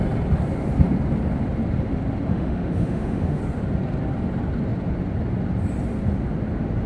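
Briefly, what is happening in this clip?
Train rumbling steadily on the rails.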